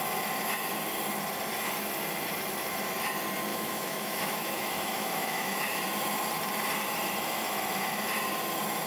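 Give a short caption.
Cam grinder's abrasive wheel wet-grinding a lobe of an FE Ford solid roller camshaft under coolant, a steady grinding noise over the hum of the machine.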